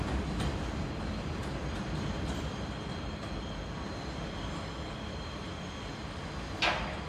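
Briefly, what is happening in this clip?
R62 subway train pulling out of the station, its wheels clattering over the rail joints in a quick, even rhythm.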